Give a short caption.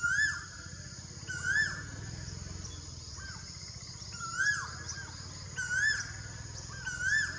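Birds calling.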